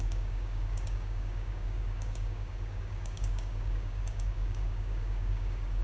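Computer mouse button clicks, mostly in quick pairs, about five times over the first four and a half seconds, over a steady low hum.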